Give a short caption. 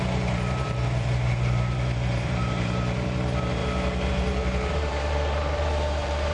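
Diesel engine of a small CAT tandem asphalt roller running steadily as it compacts a fresh asphalt patch, its note changing several times as it works back and forth.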